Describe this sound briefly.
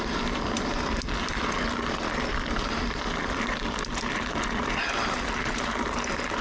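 2017 Kona Honzo hardtail mountain bike ridden over loose gravel singletrack, heard from a chest-mounted camera: tyres crunching over the rock, many small clicks and rattles from the bike, and a steady rumble of wind on the microphone.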